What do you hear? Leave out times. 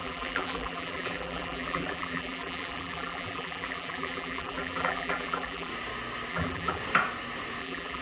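Wire whisk stirring dry flour, baking soda and salt in a small glass bowl.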